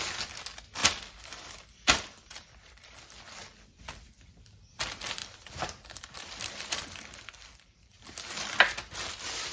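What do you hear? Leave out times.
Clear plastic garment bags crinkling and rustling as hands handle and open them, along with the rustle of the cotton clothing inside. The sound comes in irregular bursts with a few brief pauses.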